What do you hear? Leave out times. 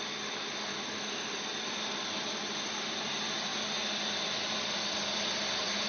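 Belt-driven circular saw rig running steadily, its motor humming under a loud high hiss, with no cut under way.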